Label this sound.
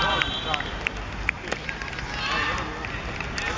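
shouting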